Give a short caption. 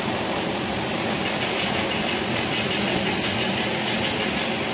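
CNC turning lathe running its program: the spindle spins a metal shaft while the turret tool cuts it and coolant pours onto the work, a loud steady machine noise with a few steady tones.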